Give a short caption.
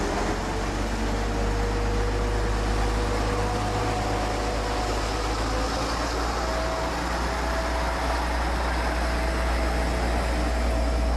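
SNCF TER diesel railcar pulling away from a station, its engine running steadily under load with a deep hum.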